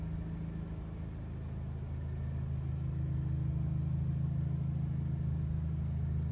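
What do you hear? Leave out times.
Vauxhall Astra engine idling steadily, a low hum that swells slightly now and then.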